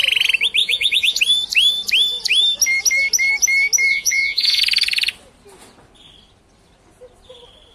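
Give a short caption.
Domestic canary singing: high, rolling phrases and fast trills of rapidly repeated notes, in several bursts with short pauses between.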